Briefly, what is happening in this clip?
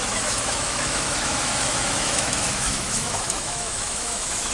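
City bus running close by.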